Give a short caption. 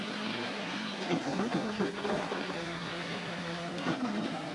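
Automated knife-cutting machine running as it cuts carbon-fibre sheets: a steady motor hum whose pitch shifts now and then.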